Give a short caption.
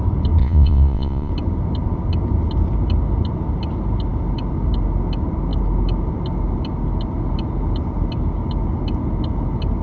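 Car cabin noise.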